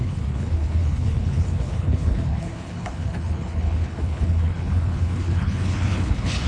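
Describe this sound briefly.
Road traffic rumble from a nearby street.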